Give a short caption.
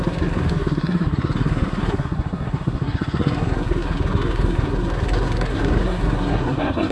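ATV engine running steadily under way, its pitch shifting briefly a few times as the throttle changes.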